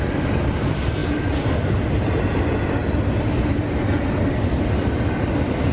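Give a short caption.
Double-stack intermodal container train rolling past at close range: a steady loud rumble and clatter of the well cars' steel wheels on the rails.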